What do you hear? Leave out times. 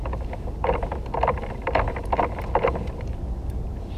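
Spinning fishing reel clicking in short rapid spells as a hooked fish is reeled in to a kayak, with a few single sharp knocks, over a steady low rumble.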